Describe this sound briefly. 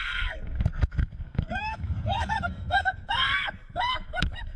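A man screaming and yelling in fright again and again while dangling on a bungee cord. A heavy low wind rumble on a head-mounted camera's microphone runs under the voice.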